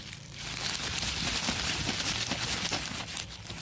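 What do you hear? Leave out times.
Pak choy being pulled up by hand close to the microphone.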